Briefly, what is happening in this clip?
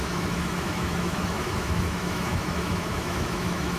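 Aircraft engines and taxi rumble heard from inside the passenger cabin. The rumble is steady, with a low hum and a faint high whine, and a few small knocks.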